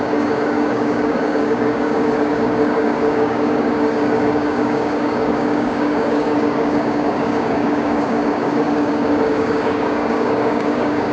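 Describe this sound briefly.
Monarch engine lathe running steadily at a slow spindle speed set for threading, its headstock gearing giving a steady whine.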